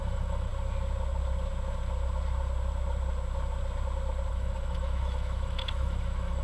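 A motorboat's engine running steadily at low trolling speed, an even hum with a low rumble. A brief faint click comes about five and a half seconds in.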